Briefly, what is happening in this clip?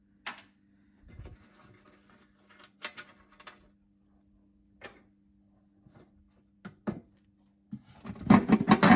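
Air cleaner on a 1958 Cadillac being taken apart by hand: scattered light clicks and taps as the centre fastener is undone.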